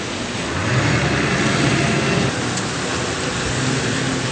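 Jet ski and speedboat engines running over a steady rush of noise, the engine hum swelling about half a second in.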